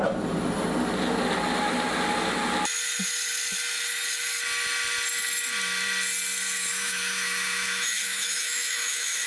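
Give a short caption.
Bandsaw cutting through a block of wood cast with black resin. A faint hum comes first.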